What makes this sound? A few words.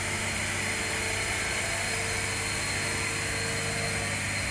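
truck engine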